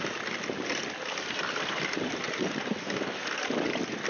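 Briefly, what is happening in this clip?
Choppy waves slapping and splashing against the hull of a small inflatable boat, an uneven wash with frequent short slaps, over wind noise.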